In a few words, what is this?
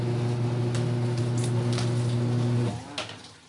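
washing machine motor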